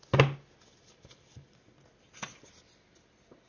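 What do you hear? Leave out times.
Paper index cards being handled and sorted, with light rustles and small clicks throughout.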